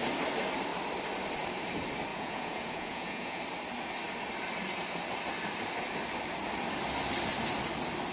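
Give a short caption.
Red-and-grey LHB passenger coaches of an express train running through a station at speed without stopping.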